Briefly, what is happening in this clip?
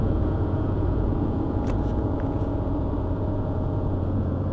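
Mercedes-Benz Citaro city bus's rear-mounted engine idling steadily while the bus stands still.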